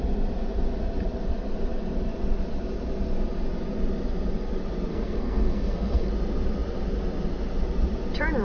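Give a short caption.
Steady cab-interior drone of a Ford F-450 dually pickup's diesel engine and tyres rolling along a ranch road, with a deep continuous rumble.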